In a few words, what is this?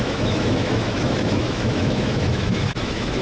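thunderstorm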